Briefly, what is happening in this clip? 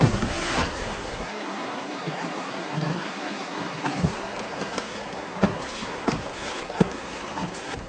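River rapids rushing around a canoe, with frequent short splashes and knocks.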